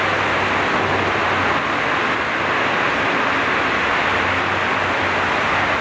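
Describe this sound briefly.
Steady, loud rushing noise of urban transport, with no single event standing out.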